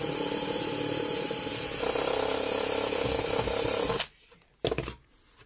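Cordless drill spinning a step drill bit through a plastic case, widening a hole a little at a time. It runs steadily for about four seconds, gets louder partway through, then stops suddenly; a couple of sharp clicks follow.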